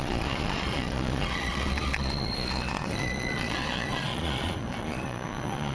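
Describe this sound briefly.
ULF B low-floor tram running, heard from inside the car: a steady rumble of wheels on rail.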